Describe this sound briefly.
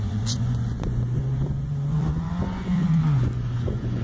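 Chevrolet Cavalier's engine revving hard as the car slides around a grass field, its pitch rising and falling again and again with the throttle.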